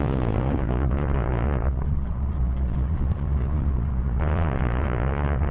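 Wind buffeting the camera's microphone in a heavy, ragged rumble as it moves fast over choppy water, with a rushing hiss of water that drops out about one and a half seconds in and comes back about two seconds later.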